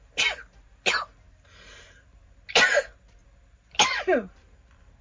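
A woman coughing four times over about four seconds, short separate coughs. She is irritated by a spray she says she used too much of.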